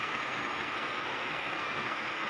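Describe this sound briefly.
Machinery running steadily: a constant loud drone with a steady hum in it.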